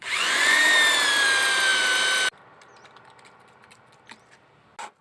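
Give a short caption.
A metal file rasping in quick, even strokes on a steel knife blade made from a leaf spring.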